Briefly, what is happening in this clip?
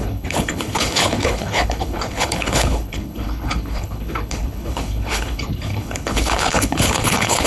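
A person chewing crunchy curly fries close to the microphone, with irregular crunches.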